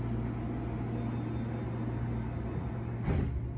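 Steady hum inside a CAF-built MTR Tung Chung line train car, a low drone with fainter steady tones over it. A thump comes about three seconds in, with a click just after.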